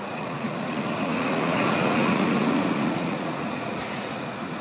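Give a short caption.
High Speed Train (InterCity 125) pulling out.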